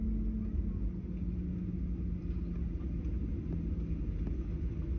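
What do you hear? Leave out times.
Boeing 737-800 slowing on the runway after touchdown, heard from inside the cabin: a steady low rumble that eases as the jet loses speed.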